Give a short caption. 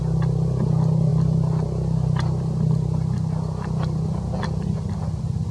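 A steady low mechanical hum, like a distant running engine, with scattered faint clicks over it.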